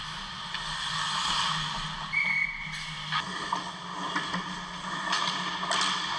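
Ice hockey play heard from beside the goal: skates scraping the ice, and from about halfway through several sharp clacks of sticks and puck. Under it all runs a steady low hum.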